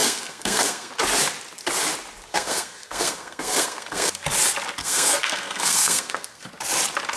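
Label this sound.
hand brush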